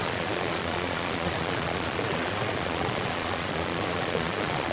種瓜路, 埔里鎮桃米里, Taiwan - sewer
sewer, stream sound, traffic sound
Zoom H2n MS+ XY
Nantou County, Taiwan, 21 April 2016, ~12:00